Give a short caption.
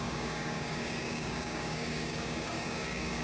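Corded electric dog grooming clippers running steadily, a constant buzz as they shave the dog's coat.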